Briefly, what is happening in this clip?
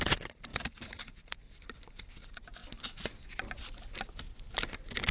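Handling noise from a small camcorder being moved about inside a car.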